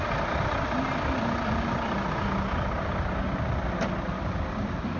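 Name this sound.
truck engine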